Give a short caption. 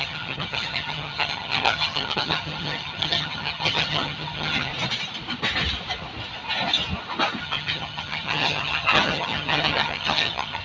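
A vehicle engine running, with a rough, fluctuating noise over it.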